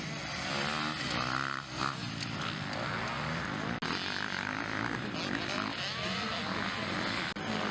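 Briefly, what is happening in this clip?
Several motocross bikes' engines revving hard and dropping as the riders shift and pass, the pitch rising and falling over and over.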